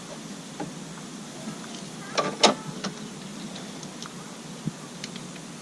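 A few light metallic clicks and clinks of a wrench working a brake-line flare nut on a master cylinder as the line is loosened. The loudest is a short cluster about two and a half seconds in, with single ticks after it.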